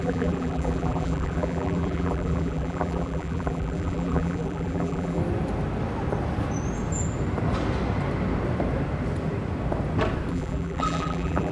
Rue Roger Verlomme, Paris, France - AMB PARIS EVENING RUE ROGER VERLOMME MS SCHOEPS MATRICED
This is a recording of a small cobbled street in the 3th Paris district during evening. I used Schoeps MS microphones (CMC5 - MK4 - MK8).
Île-de-France, France métropolitaine, France, February 2022